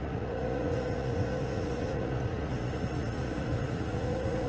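Spray booth exhaust fan running with a steady low hum, under the hiss of an airbrush spraying bone-coloured paint. The hiss starts about a second in and breaks off briefly near the middle as the trigger is released.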